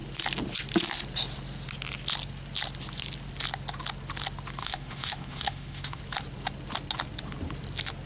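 Thin plastic blister tray crackling and clicking irregularly as fingers press and squeeze a soft squishy toy sitting inside it.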